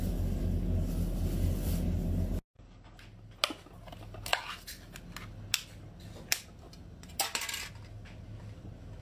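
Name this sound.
chopsticks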